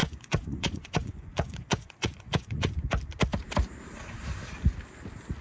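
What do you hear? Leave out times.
A heavy meat cleaver chopping minced meat, onion and green onions on a thick wooden block.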